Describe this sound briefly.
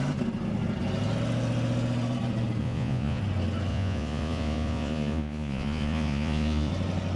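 Turbocharged engine of a 1971 Chevrolet Caprice running loudly.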